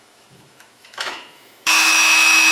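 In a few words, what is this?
hacksaw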